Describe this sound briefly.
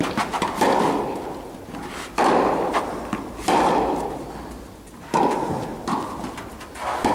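Tennis ball being struck back and forth by rackets in a baseline rally.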